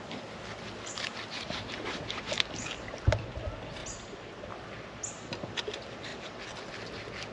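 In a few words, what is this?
fillet knife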